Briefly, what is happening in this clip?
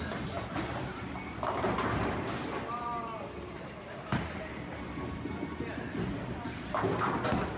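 Bowling alley sounds.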